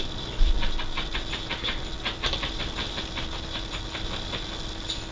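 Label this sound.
computer mouse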